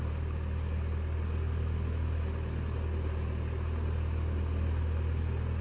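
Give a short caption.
Diesel engine of a self-loading concrete mixer running steadily while its hydraulic loading arm is worked.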